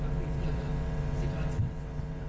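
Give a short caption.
Steady electrical mains hum in the microphone line.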